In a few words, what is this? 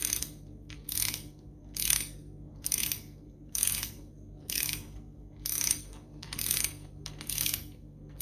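ratchet wrench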